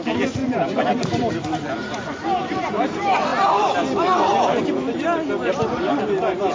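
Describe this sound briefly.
Indistinct chatter of several voices talking over one another.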